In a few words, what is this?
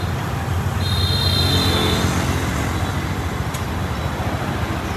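road traffic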